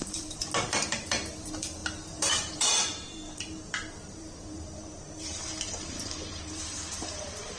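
Wire-mesh skimmer clattering and scraping against the rim of a kadai of hot oil as fried chegodis are lifted out and drained, several sharp clinks with the loudest about two and a half seconds in. From about five seconds in, a steady sizzle of oil deep-frying dough rings.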